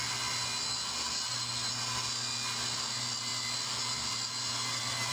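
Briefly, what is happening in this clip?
Circular saw with a laminate blade mounted backwards, cutting through a garage door section with a steady high-pitched whine.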